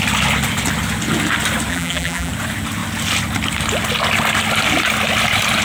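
Water bubbling and splashing in an aerated biofloc fish pond: air from the aeration hose bubbling at the surface and fish stirring the water, over a faint steady hum.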